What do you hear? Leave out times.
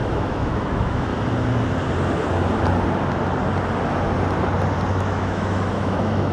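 Road traffic driving through a wide intersection: steady tyre and engine noise from passing cars.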